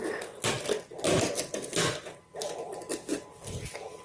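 A few light clicks and knocks, spaced irregularly, from handling a metal post office box: its small door, key and the mail taken from it.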